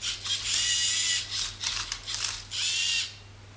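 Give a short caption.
Lego Mindstorms robot motors whirring in quick bursts, each rising and falling in pitch, as the robot turns and tips a Rubik's cube, with clicking and rattling from the cube and plastic gears.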